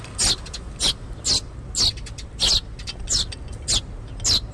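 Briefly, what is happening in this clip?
Eurasian tree sparrow fledglings begging to be fed.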